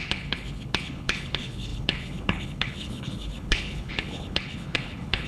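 Chalk writing on a blackboard: an irregular run of sharp taps and clicks as each stroke and dot hits the board, with faint scratching between them.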